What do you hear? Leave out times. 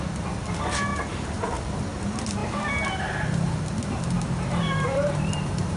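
Chickens clucking in short, scattered calls, over a steady low hum.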